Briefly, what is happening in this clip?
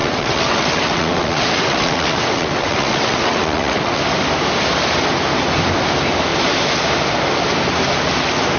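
Steady wind buffeting the microphone and water washing along a small boat's hull as it moves slowly through calm harbor water, with a low rumble underneath.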